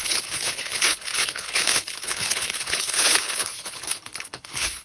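Clear plastic wrap around a bundle of diamond painting drill bags crinkling as the bundle is handled and turned, stopping near the end.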